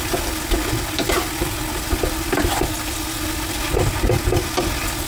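Wooden spoon stirring and tossing noodles in a nonstick frying pan, with irregular knocks and scrapes of the spoon against the pan, a cluster of them near the end, over a faint sizzle from the hot pan.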